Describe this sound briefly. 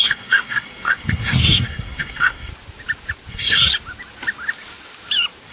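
European bee-eaters calling as a flock: many short, overlapping calls, some as quick falling notes, with a few stretches of low rumble underneath.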